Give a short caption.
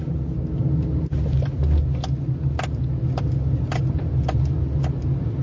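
Car engine and road rumble heard from inside the cabin while driving slowly, the engine hum rising and falling in pitch with speed.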